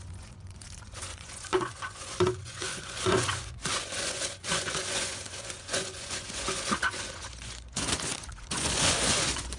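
Thin plastic packaging crinkling as it is handled, irregular and on and off, loudest near the end.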